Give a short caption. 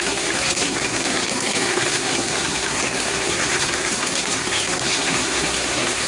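A stainless pan of paksiw na bangus (milkfish stew) simmering on the stove: a steady, quiet bubbling and crackle.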